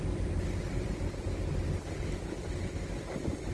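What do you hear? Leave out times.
Cargo ship's engine running steadily underway: a low, even drone with a steady hum.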